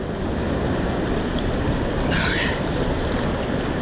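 Mountain creek rushing steadily over a boulder cascade close to the microphone: a loud, even wash of white water.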